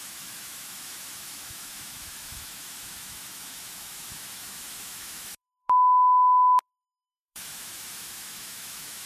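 Steady rush of water pouring over the rock cascades of a waterfall. About five and a half seconds in it cuts to dead silence and a loud, single-pitch censor bleep lasting about a second, then the rushing returns.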